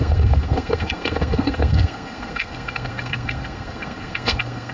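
Screwdriver driving a Torx 15 screw into a reciprocating saw's housing: a quick run of small clicks and ticks for about two seconds, then a few scattered clicks.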